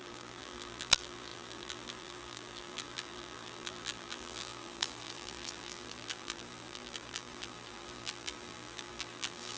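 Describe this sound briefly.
A kitten suckling on a fleece blanket.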